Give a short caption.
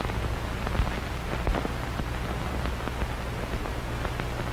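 Crackling surface noise like a worn record or old film soundtrack: a steady hiss with scattered clicks and pops over a low rumble.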